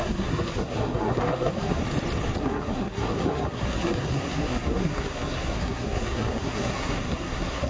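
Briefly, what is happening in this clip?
Motorbike engine running steadily while riding along a road.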